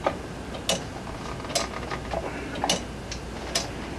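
3D-printed PLA grasshopper-escapement pendulum clock ticking: sharp plastic clicks, a louder one about once a second alternating with a fainter one.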